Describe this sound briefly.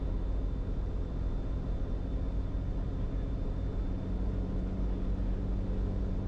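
Cirrus SR20's piston engine and propeller droning steadily on final approach, heard inside the cockpit.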